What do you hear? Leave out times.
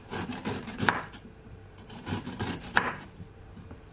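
Kitchen knife slicing through fresh ginger root on a wooden cutting board.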